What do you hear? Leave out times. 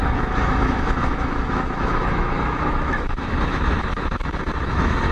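Racing kart engine running hard, its pitch rising and falling as it accelerates and lifts through corners, with heavy wind rumble on the onboard microphone.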